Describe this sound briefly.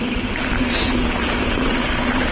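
Mountain bike rolling fast downhill on a dirt fire road: tyre and trail noise with a steady buzz throughout and scattered short clicks and rattles.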